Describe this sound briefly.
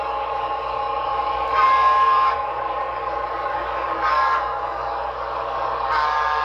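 Sound decoder of an HO-scale Broadway Limited GG1 electric locomotive model sounding its horn through the model's small speaker over a steady running hum. The horn gives two long blasts, a short one and a long one, the long-long-short-long grade-crossing signal.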